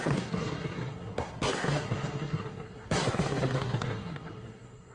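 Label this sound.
firework cake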